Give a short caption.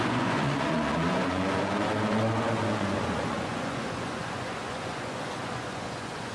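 Steady rain, a constant hiss.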